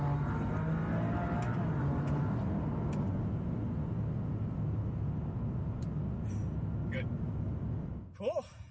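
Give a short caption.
BMW F80 M3's twin-turbo S55 inline-six, fitted with Pure Turbos upgrade turbochargers and methanol injection, accelerating hard in third gear, heard from inside the cabin.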